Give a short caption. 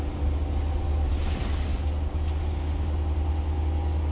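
Inside a Wrightbus GB Hawk single-deck bus under way: a steady low engine drone with whining driveline tones that shift slightly in pitch, and a few short rattles and knocks from the body.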